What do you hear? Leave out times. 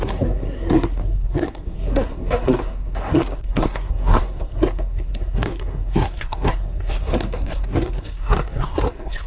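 Close-miked crunching and chewing of a mouthful of matcha-coated shaved ice.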